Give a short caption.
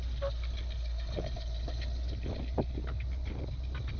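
Rock-crawling buggy engine running at low revs in a steady low rumble that swells and drops with the throttle as the buggy crawls up slickrock.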